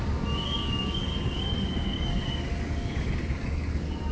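Passenger train moving slowly along the station track: a low, steady rumble with thin, high wheel squeals from the rails that come and go for a second or two at a time.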